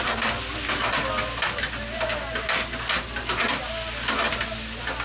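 Rice sizzling in a frying pan over a gas flame as a spatula stirs it, clacking and scraping against the pan in quick, irregular strokes.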